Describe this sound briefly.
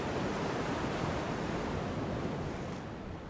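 Sea waves breaking and washing in among large shoreline boulders.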